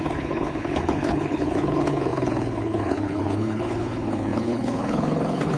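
Diesel semi-truck engine running hard under heavy throttle through tall straight exhaust stacks, a loud, deep, steady drone that fades off near the end.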